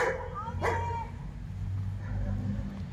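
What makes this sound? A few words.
dog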